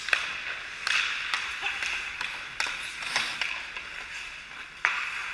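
Ice hockey play: sharp clacks of sticks and puck, about six in all, over the steady scrape and hiss of skate blades on the ice.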